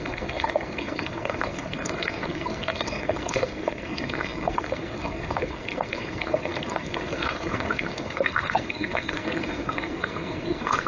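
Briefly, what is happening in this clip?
Hands digging and squeezing through wet mud.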